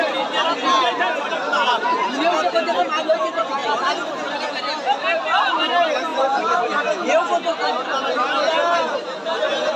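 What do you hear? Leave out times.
A large crowd of spectators talking at once: a loud, steady babble of many voices with no single voice standing out.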